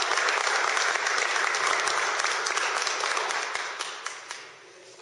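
A room of people applauding, holding steady for about three and a half seconds, then fading out.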